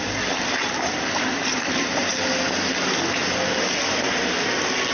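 Outdoor crowd ambience: a steady background murmur of many people's voices, with scattered small clicks and knocks.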